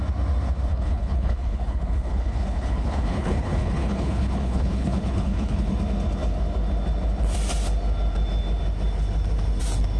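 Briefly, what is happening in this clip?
Diesel locomotives of a CN freight train, including a trailing CSX GP38-2, passing close by under power.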